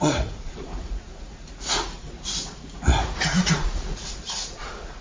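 An aerosol disinfectant spray can giving a few short hissing sprays, the loudest about halfway through, with a dull thump just after it.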